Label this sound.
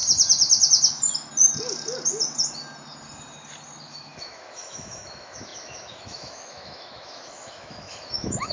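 songbird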